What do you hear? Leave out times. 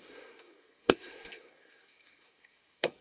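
Axe chopping firewood on a chopping block.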